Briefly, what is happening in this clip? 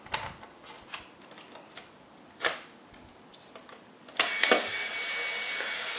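A few light handling clicks from a Polaroid SX-70 Land Camera Model 1.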